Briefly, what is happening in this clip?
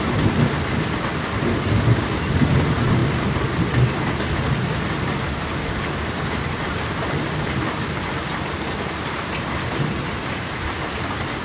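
Steady rain falling on a lake's surface.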